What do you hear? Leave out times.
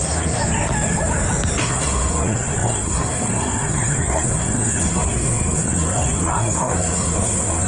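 Evening outdoor ambience.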